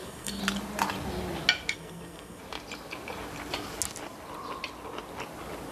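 Close-miked chewing of a mouthful of rice and stir-fried meatballs: wet mouth clicks and small crunches at an uneven pace, with a brief low hum near the start.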